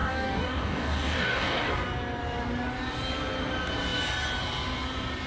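Synergy N9 RC helicopter's O.S. .91 two-stroke nitro engine running at high revs under the whir of its rotor blades, the sound swelling twice as the helicopter manoeuvres.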